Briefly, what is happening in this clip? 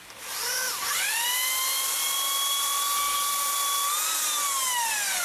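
Bosch corded electric drill running with a high whine as it opens up bolt holes in a rubber pad.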